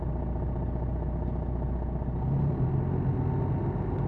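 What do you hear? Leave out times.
2001 MCI D4000 coach's Detroit Diesel Series 60 inline-six diesel running.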